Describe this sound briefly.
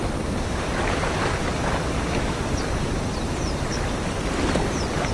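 Steady seaside ambience of wind and moving water.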